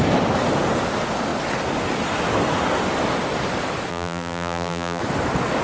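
Steady wash of sea waves and surf, with some wind, an even rushing noise without breaks.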